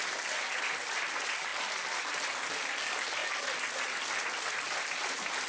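Steady applause from a theatre audience, joined by the cast clapping on stage: a dense, even clatter of many hands.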